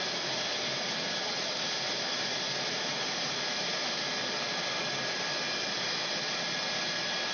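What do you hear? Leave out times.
Mitsubishi F-2's single General Electric F110 turbofan running steadily on the ground: a loud, constant jet whine with several high steady tones over dense noise, not changing in pitch or level.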